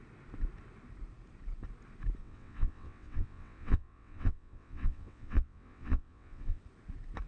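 A horse cantering over grass: an even rhythm of hoofbeats at about two strides a second, growing louder about halfway through, with wind rushing on the microphone.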